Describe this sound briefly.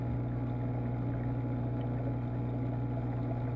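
Steady low hum of saltwater aquarium pumps and circulating water, heard muffled through the water by a submerged camera.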